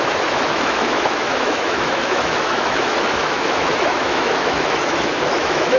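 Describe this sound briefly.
Shallow river rushing over rocks and a low rock ledge in small rapids, a steady rush of water.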